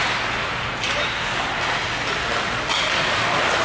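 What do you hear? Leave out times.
Ice hockey play on a rink: a steady scraping hiss of skates on the ice, broken by a few sharp stick and puck hits.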